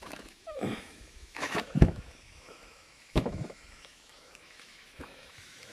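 Handling knocks and rustles from a handheld camera being moved about: a run of irregular thumps, the loudest about one and a half and three seconds in.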